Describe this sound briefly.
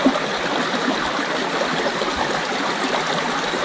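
Small forest stream running and splashing down a rocky channel, a steady rush of water.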